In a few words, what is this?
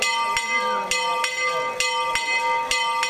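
church bell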